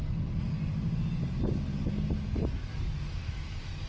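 Low rumble of a car driving with its windows open, heard from inside the cabin, with a steady low hum that stops about two and a half seconds in. Four short knocks come close together around the middle.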